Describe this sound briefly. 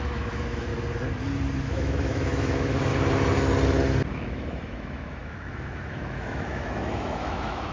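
Propeller aircraft engines droning overhead, with stacked engine tones whose pitch slowly glides as aircraft pass.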